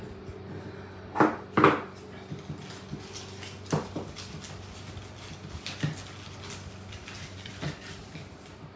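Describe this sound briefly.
Crafting handling noises: ribbon and plastic wall-tile pieces rustled and tapped on the tabletop, with a few short sharp sounds.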